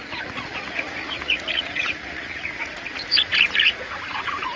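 A flock of budgerigars chirping and chattering in many quick, short high calls, busiest about three and a half seconds in.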